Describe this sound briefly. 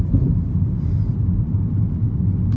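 Steady low rumble of a car's engine and tyres on the road, heard from inside the cabin while driving.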